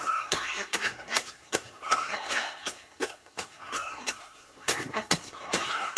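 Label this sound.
hoe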